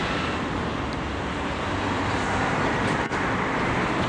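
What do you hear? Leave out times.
Steady rumble of road traffic.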